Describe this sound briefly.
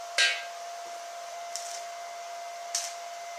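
Stick (arc) welding tack welds on a steel square-tube corner.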